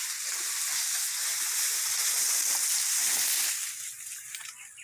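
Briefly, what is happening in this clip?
Dry corn leaves and stalks rustling and brushing as someone moves through a cornfield.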